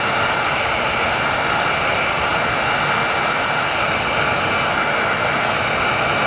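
Electric heat gun blowing hot air steadily: an even rush of air with a faint steady whine in it.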